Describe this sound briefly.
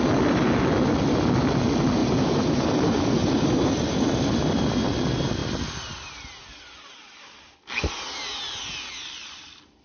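Power drill with a masonry bit drilling into the ceiling.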